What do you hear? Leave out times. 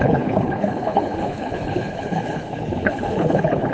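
A diver breathing through a Cressi scuba regulator underwater, heard muffled as a steady crackling hiss.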